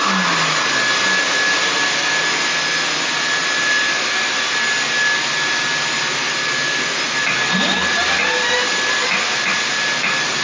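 Upright vacuum cleaner running steadily, with a constant high motor whine over the hiss of the suction.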